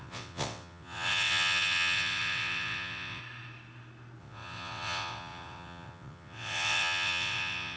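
A man breathing deeply through a wide-open mouth into his diaphragm, in long, loud, breathy breaths: a long one a second in, a shorter one around the middle, and another near the end.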